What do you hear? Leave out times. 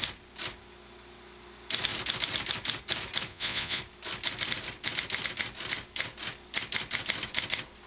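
Olympia Model 50/51 electric typewriter being typed on fast: runs of rapid clacking keystrokes with short pauses between them, over the steady hum of its running motor.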